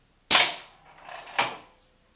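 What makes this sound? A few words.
air gun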